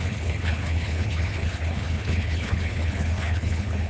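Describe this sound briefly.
Diesel locomotive's engine running steadily with a low, even rumble, the locomotive standing or barely moving.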